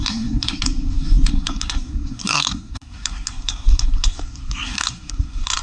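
KFCPtec ratcheting wire crimper clicking as it is worked onto a heat-shrink butt connector: a run of a dozen or so sharp metallic clicks with a faint ring, uneven in spacing. Two short swishes, one about halfway through and one near the end.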